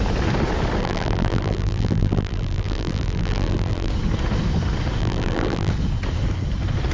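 Wind rushing over the microphone of a camera on a mountain bike riding down a trail, with scattered small knocks from the bike over rough ground.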